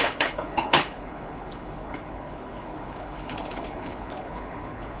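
Short clicks and knocks of dishes and eating at a table: a quick run of four in the first second and two more near the end, over a steady low hum.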